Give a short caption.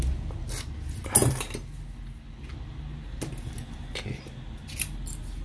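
Small metallic clicks and taps of a precision screwdriver working the tiny screws out of an iPhone 6's internal brackets, with a few sharper clicks standing out over a low steady hum.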